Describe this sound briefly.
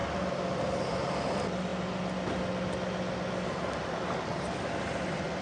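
A steady mechanical drone, engine-like in character.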